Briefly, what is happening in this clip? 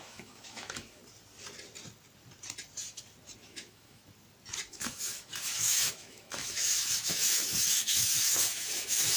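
Paper and card being glued and pressed together by hand: soft rubbing and rustling in several spells.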